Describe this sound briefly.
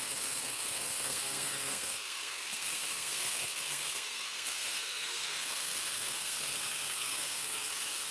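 Angle grinder running with a paint-stripping disc pressed against metal pipes, grinding off the old paint with a steady high whine over the rasping.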